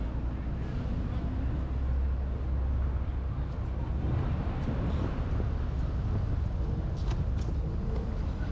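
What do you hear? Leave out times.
City street traffic noise with a heavy, steady low rumble of wind on a moving microphone.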